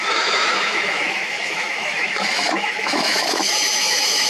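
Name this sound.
zoom motor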